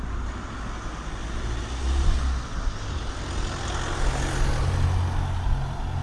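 A motor vehicle passes over a low rumble, its engine and tyre noise swelling to a peak about three and a half to four and a half seconds in, then fading.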